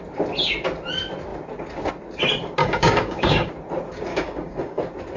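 Light kitchen handling sounds: soft knocks, taps and rustles as sponge cake layers are lifted and set down on a countertop, with a few short high chirps about a second in.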